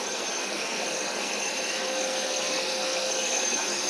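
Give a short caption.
Hoover SmartWash carpet cleaner's suction motor running steadily with a whine, drawing water back up out of the carpet in dry mode.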